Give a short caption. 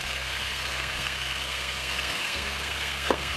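Sliced mixed peppers and onion sizzling steadily as they fry in oil in a stainless steel saucepan.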